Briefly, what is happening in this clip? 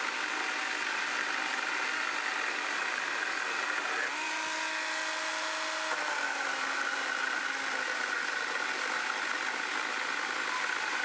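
Parkside PKSA 20-Li B2 20 V cordless chainsaw running and cutting through a 195 by 125 mm timber beam: a steady electric motor whine with chain and sawdust noise.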